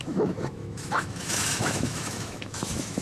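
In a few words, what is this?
cat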